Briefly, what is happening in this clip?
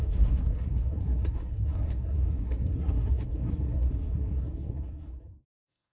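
Ram ProMaster camper van driving on an unpaved road.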